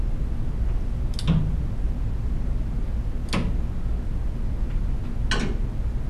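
Hand socket ratchet clicking on its back-swings while snugging bolts on a Chrysler 440 big block's water pump housing: four short bursts of clicks about two seconds apart, over a low steady hum.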